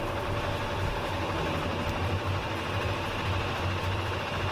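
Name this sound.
centrifuge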